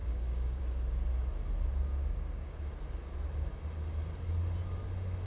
different excavators, bulldozers and trucks during earthwork operations
april 11, 2016